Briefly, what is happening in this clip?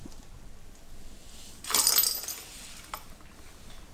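Plastic ball rolling round the circular track of a cat track toy, a steady rolling rattle with sharp clattering clinks.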